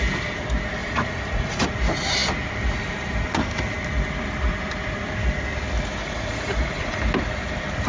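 Plastic grille and radiator-support trim being handled, giving a few sharp clicks and knocks, the loudest about halfway through and another near the end, over a faint steady hum.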